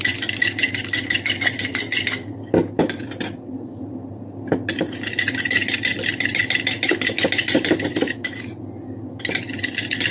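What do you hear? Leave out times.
Blue plastic spoon stirring blended aloe vera gel in a small bowl, scraping and clicking against the sides in quick strokes.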